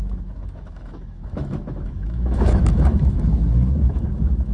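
Off-road 4x4's engine pulling under load as it crawls up a steep rocky climb, growing louder about halfway through, with a few sharp knocks.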